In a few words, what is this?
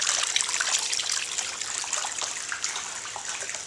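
water trickle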